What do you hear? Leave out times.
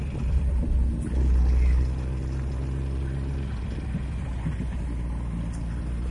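Motorcycle engines running while riding along a street: a steady low drone.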